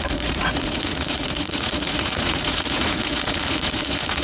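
Butter sizzling and crackling as it melts and foams in a hot cast-iron skillet. A steady fine crackle that grows a little louder as the pan heats toward searing temperature.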